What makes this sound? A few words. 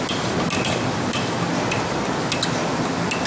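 hand tap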